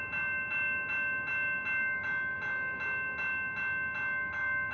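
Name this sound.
crossing bell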